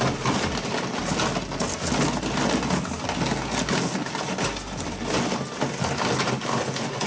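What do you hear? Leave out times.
A hand rummaging through a cardboard box full of plastic blister packs: continuous crackling and clattering of plastic packs rubbing and knocking against each other and the cardboard.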